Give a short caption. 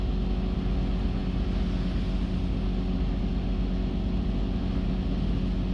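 Car driving at a steady cruise, heard from inside the cabin: a steady engine drone with tyre and road noise.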